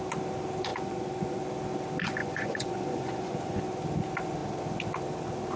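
A few light, scattered clicks of a computer being worked while an equation is copied and pasted, with a small cluster a little past two seconds in, over a faint steady hum.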